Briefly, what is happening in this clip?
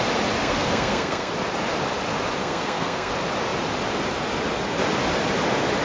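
Ocean surf breaking and washing onto the beach, a steady rushing hiss with three brief louder surges.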